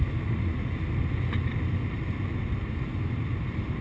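In-cabin noise of an older Mercedes-Benz sedan cruising at highway speed: a steady low rumble of engine, tyres and wind.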